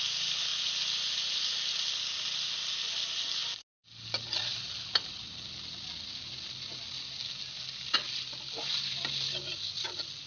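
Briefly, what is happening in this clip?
Mie goreng noodles sizzling in a wok as they are stir-fried.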